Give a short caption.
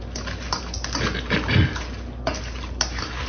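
Metal spoon stirring fried shrimp through a creamy mayonnaise sauce in a stainless steel bowl: faint wet squelching with light scrapes and clicks of the spoon against the bowl.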